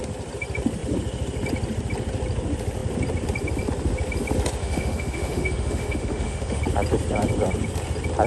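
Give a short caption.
Motorcycle running at low speed over a cobblestone road.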